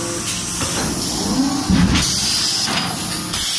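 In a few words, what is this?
forging hammer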